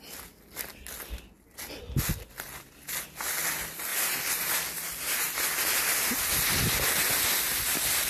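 Footsteps on dry leaf litter on a wooded slope, then a rushing noise that builds from about two and a half seconds in and stays loud to the end, with two dull thumps.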